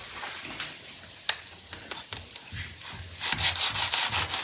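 Kitchen knife sawing through grilled, toasted sandwiches on a wooden chopping board: a quick series of rasping strokes starting about three seconds in, after a single sharp click about one and a half seconds in.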